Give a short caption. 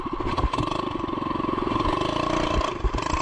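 Mini bike's small single-cylinder engine running hard while riding off-road, its pitch rising and falling with the throttle over a constant rattle.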